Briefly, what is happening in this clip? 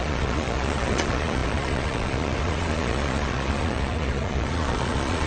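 Steady drone of diesel engines up close: a semi tractor idling and a refrigerated trailer's reefer unit running, with a few faint clicks.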